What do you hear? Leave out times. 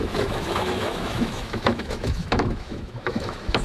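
A shark being hauled up the side of a fishing boat: splashing water with about half a dozen sharp knocks and thumps spread through.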